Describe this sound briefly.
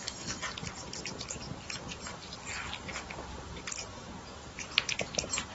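Two cats chewing and biting dried anchovies off a plate, a faint run of small irregular clicks and crunches.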